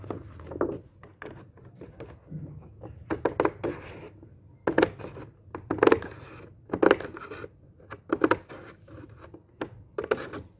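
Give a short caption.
Scissors cutting through a sheet of stiff calendar paper, trimming off the spiral-bound edge in a series of irregular sharp snips.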